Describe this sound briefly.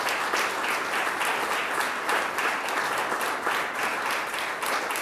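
Audience applauding.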